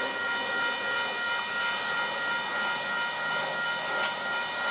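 Railroad grade-crossing warning bell ringing steadily while the crossing gates are down.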